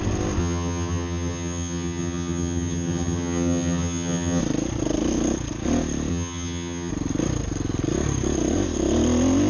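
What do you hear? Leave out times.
Off-road motorcycle engine under load while riding, repeatedly revving up and dropping back in rising and falling pitch sweeps as the throttle is worked through the terrain.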